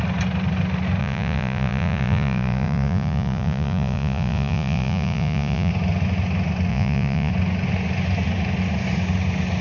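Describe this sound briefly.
A farm machine's engine running steadily, a low even drone that holds at one speed throughout.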